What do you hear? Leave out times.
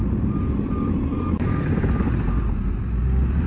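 Shantui crawler bulldozer's diesel engine running as it works.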